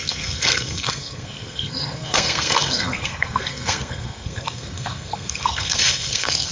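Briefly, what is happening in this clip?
Shallow muddy floodwater sloshing and splashing in irregular bursts as mud is dug with a hoe and scooped up by hand, with wet slaps of mud and trickling water.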